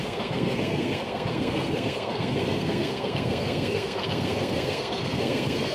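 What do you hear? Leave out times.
Indian Railways express of ICF passenger coaches passing close by at speed, the wheels beating a steady clickety-clack over the rail joints under a rushing hiss.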